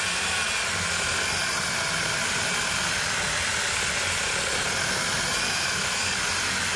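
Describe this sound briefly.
Alloyman 20V cordless mini chainsaw cutting continuously through a thick, dense magnolia log, its electric motor and chain running with a whine that wavers in pitch as the hard wood loads it.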